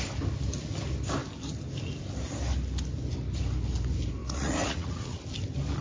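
A hand rubbing and working flour with fat in a metal mixing bowl: irregular soft scratching and scraping strokes, the strongest about three-quarters of the way through, over a steady low hum.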